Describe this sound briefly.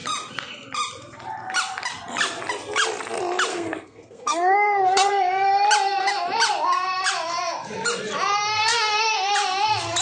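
Puppy yipping and squeaking.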